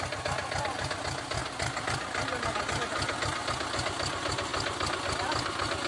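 Sonalika tractor's diesel engine idling steadily, with an even, rapid firing beat.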